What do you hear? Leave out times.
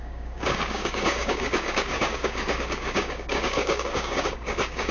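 Seasoned fries being shaken hard with seasoning powder in a paper bag.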